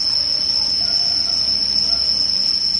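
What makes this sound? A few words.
insects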